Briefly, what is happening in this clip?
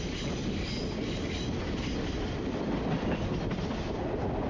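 The B40 electric train pulling away and picking up speed, heard from a car window.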